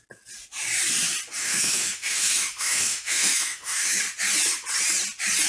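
Sticky lint roller rolled back and forth across a cloth mat: a run of even, rasping strokes starting about half a second in, roughly one and a half strokes a second, after a few light clicks.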